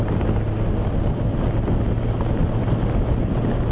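Yamaha XJR1200 inline-four engine running steadily at highway speed, with heavy wind noise buffeting the microphone.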